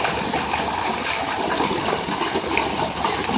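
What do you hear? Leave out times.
Fountain's single vertical water jet falling back into its basin: steady splashing rush of water.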